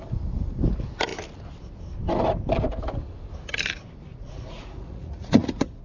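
Scattered scraping and rustling noises and a few sharp clicks over a steady low rumble.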